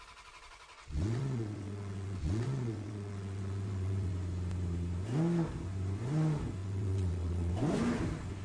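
Car engine starting about a second in, then idling with five quick revs that rise and fall in pitch, the last one highest.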